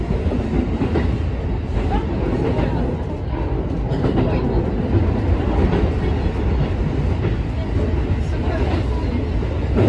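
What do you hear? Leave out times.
Ome Line electric train running at speed through tunnels, heard from inside the front car. There is a steady low rumble of wheels on rail, with scattered sharp wheel clicks over the track.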